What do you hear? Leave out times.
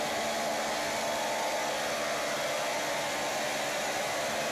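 Double-arbour multirip saw, driven by two 30 kW motors, running loud and steady with a constant hum under a dense whir.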